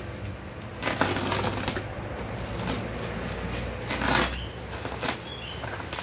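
Black plastic parcel wrapping crinkling and rustling in irregular bursts as it is handled and slit open with a box cutter, the loudest burst about four seconds in.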